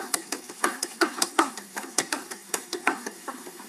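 Cell-holder shaft of a spectrophotometer being worked back into its socket in the side of the housing by hand, giving a run of quick, irregular clicks, about five a second.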